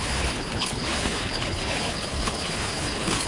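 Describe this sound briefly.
An insect's steady high-pitched trill, with scattered rustling and sharp snaps of leafy plants being picked by hand.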